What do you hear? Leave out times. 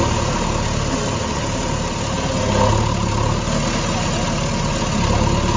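Truck engine running at idle.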